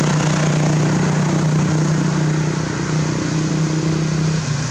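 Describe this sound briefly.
Motor vehicle engine running steadily.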